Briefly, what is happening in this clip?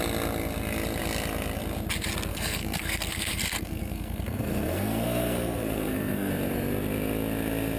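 Can-Am Outlander 1000 XT's V-twin engine pulling the tracked ATV through deep snow, its pitch dipping and climbing again and again with the throttle.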